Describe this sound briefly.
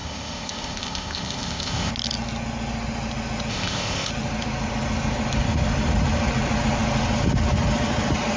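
A car creeping slowly over asphalt with its engine running, a low rumble that grows louder.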